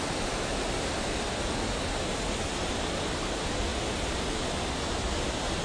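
Waterfall's falling water rushing steadily, a low flow now that the rainy season has ended.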